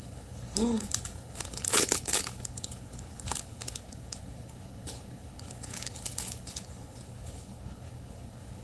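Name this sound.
foil wrapper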